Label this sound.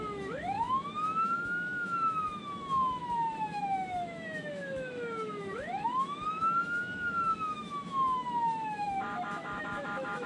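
siren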